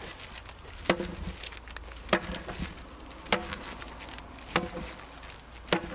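Leveraxe Vipukirves 2 splitting axe chopping a firewood round held in a tyre, seven sharp blade strikes about 1.2 seconds apart. Each crack of the blade biting into the wood is followed by a short, lower knock.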